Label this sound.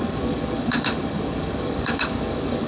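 remote control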